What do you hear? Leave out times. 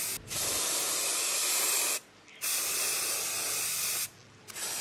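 Aerosol spray-paint can hissing in long bursts, with a few short breaks between them.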